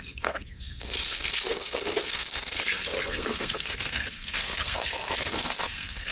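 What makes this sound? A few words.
scrubbing, hose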